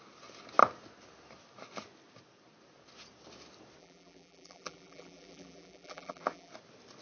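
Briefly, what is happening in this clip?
Hand carving tool cutting into wood.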